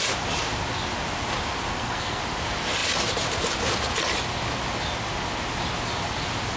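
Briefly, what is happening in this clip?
A few short rustling scuffs.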